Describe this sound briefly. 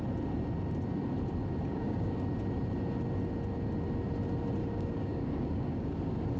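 Airbus A320 cabin noise on final approach: the steady roar of the jet engines and rushing air.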